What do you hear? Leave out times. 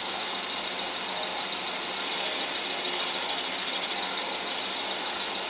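Metal lathe running with a steady high-pitched whine over its motor and chuck noise while the cutting tool takes a light pass on the spinning workpiece.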